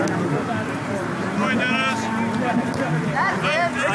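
A soccer ball kicked once with a sharp thump about three seconds in, as a corner kick is taken, among distant shouts from players and spectators on the field.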